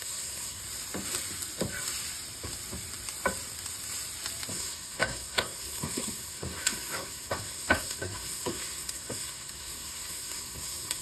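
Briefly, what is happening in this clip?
Chopped onion, green chillies, curry leaves and garlic sizzling in oil in a non-stick frying pan, with a steady hiss.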